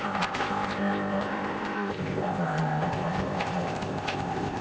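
Subaru Impreza WRX STI rally car's turbocharged flat-four engine running hard, heard from inside the cabin; its note steps down once about halfway through, as with a gear change or lift. Sharp clicks of gravel hitting the car's underside run throughout.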